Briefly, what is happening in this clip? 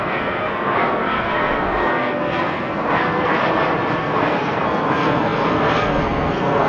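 Twin turbofan engines of an Airbus A320-family jet airliner climbing out at takeoff power overhead: a steady jet rush with faint high engine tones.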